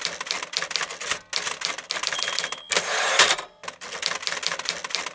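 Manual typewriter keys clacking at about four to five strokes a second. About two seconds in, the margin bell dings and the carriage is swept back with a clunk; after a brief pause the typing starts again.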